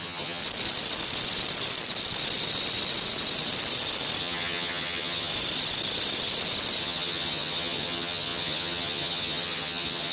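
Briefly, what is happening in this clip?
Non-woven filter bag making machine running steadily: a continuous mechanical hum and hiss with a constant high tone over it.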